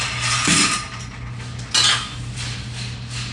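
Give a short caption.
A metal vertical-blind headrail and its brackets being handled.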